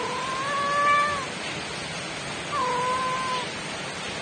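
Orange-and-white domestic cat meowing twice: a long, drawn-out meow lasting over a second, then a shorter one that starts high and drops quickly in pitch.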